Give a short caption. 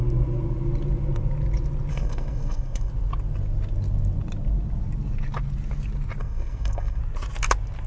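Close-miked chewing and biting of takeout chicken and fried rice, with wet mouth sounds and scattered sharp clicks. A steady low rumble runs underneath.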